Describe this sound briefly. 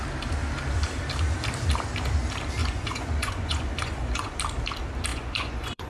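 A poodle lapping liquid from a plastic bowl: a quick, uneven run of wet clicks and smacks.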